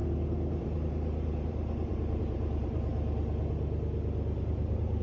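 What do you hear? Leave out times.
2020 Ram 1500's 5.7-litre Hemi V8 idling steadily just after a cold start, a deep, loud exhaust note through a muffler- and resonator-deleted exhaust with 5-inch tips.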